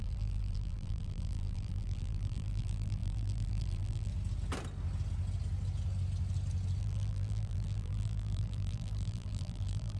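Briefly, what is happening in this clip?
1963 Ford Falcon's engine idling steadily.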